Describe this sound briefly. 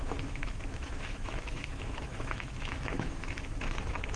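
Mountain bike tyres rolling over a loose gravel track, with scattered crunches, ticks and rattles over a steady low rumble.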